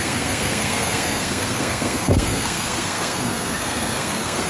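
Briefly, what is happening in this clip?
Steady rush of water at a waterfall.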